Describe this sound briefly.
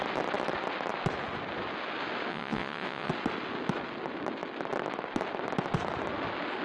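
Starmine fireworks barrage.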